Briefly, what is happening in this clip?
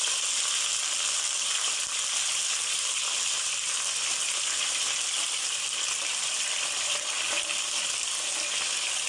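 Chunks of marinated beef searing in hot oil in a square nonstick pan: a steady high sizzle, with a few faint clicks as more pieces are laid in.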